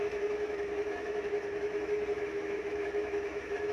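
A pot of pork sinigang at a full boil under a glass lid, giving a steady, even hiss with a constant humming tone underneath.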